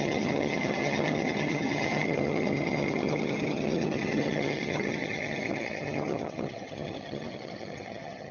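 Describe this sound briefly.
1970 Pontiac GTO's 400 cubic-inch (6.6-litre) V8 with Edelbrock intake and carburettor, running steadily through its Flowmaster exhaust, heard close to the tailpipes.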